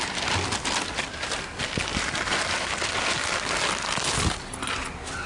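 Handling noise of people carrying and setting down equipment: rustling, footsteps and light knocks, with one loud knock or clatter about four seconds in.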